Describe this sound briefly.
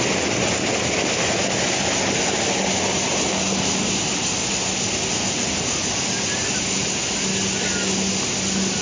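Outdoor park ambience.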